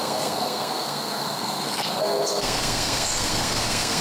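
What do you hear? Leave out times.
Insects trilling steadily in one high, even tone, with a few faint short chirps over it.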